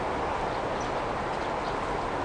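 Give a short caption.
Steady outdoor city ambience, an even background hum.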